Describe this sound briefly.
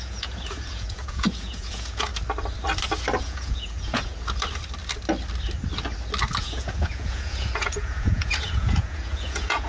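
Scattered sharp clicks and small knocks of hands and tools working on engine parts in a cramped engine bay, over a steady low hum.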